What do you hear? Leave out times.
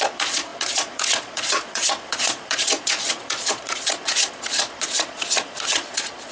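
A tarot deck being shuffled by hand.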